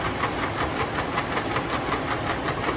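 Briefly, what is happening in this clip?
Alliance accumulation conveyor table running empty, its wide modular plastic belt travelling over the bed with a steady, fast, even clatter.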